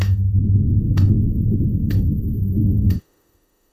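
A loud, low steady drone with sharp clicks about once a second over it, all cutting off suddenly a little after three seconds in.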